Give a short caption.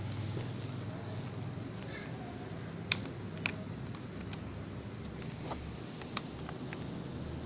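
Scattered light clicks and taps over a steady low hum and hiss.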